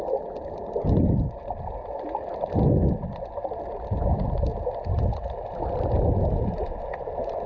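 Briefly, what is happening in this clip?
Muffled underwater sound heard through a waterproof camera housing: water swirling around the camera, dull with no high end.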